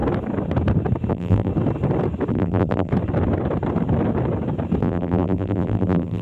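Loud, gusting wind buffeting the microphone of a camera carried on a moving vehicle, with the vehicle's running noise underneath.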